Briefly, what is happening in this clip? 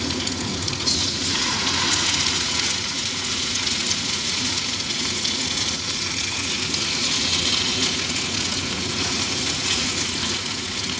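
Marinated vetki (Asian sea bass) steaks sizzling in shallow oil in a frying pan on low-medium heat.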